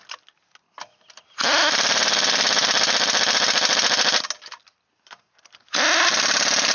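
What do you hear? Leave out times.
Pneumatic impact wrench hammering lug nuts tight on a truck wheel.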